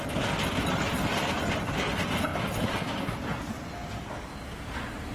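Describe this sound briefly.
City street traffic with trams passing.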